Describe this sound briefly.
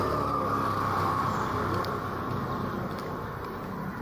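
A motor vehicle passing on the street.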